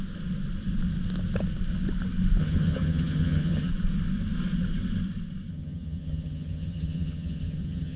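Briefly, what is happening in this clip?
Underwater sound through a waterproof camera housing.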